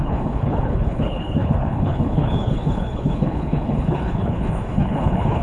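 Motorcycle riding slowly through busy street traffic: steady engine and road noise with wind buffeting the microphone, and faint high tones, such as a distant horn, around one and a half to two and a half seconds in.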